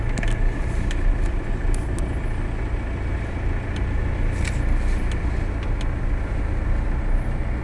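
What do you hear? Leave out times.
Inside a car driving slowly: steady low engine and road rumble, with occasional light clicks and rattles.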